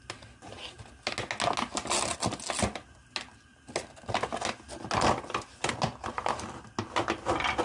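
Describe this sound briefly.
Whole and chopped nuts (walnuts, almonds, cashews) are tipped into a dry frying pan and stirred with a wooden spatula, rattling and clattering irregularly against the pan.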